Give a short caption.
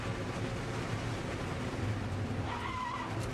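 Race car engine heard from inside the cabin under hard acceleration, climbing in pitch and dropping back at each upshift, over steady road and wind noise.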